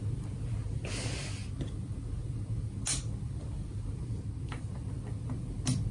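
Steady low hum of room tone, with a short hiss about a second in and two sharp clicks, one about three seconds in and one near the end.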